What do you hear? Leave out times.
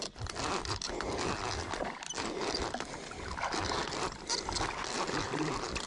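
Baitcasting reel being cranked to reel in a hooked fish: many sharp clicks from the reel over a steady rushing noise.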